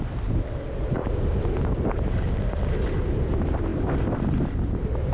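Wind buffeting a GoPro's microphone during a fast downhill run on snow, a steady rumble. Over it come repeated short scrapes and hisses of edges carving the snow.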